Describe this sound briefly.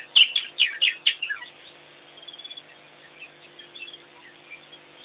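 African wild dogs twittering.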